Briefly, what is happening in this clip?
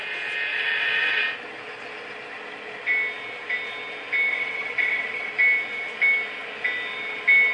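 Sound decoder of an HO-scale Santa Fe diesel locomotive model playing through its small speaker.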